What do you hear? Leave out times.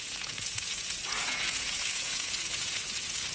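Chicken pieces sizzling in oil on a large flat metal griddle: a steady frying hiss. A metal spatula scrapes and turns the pieces now and then, adding brief clicks.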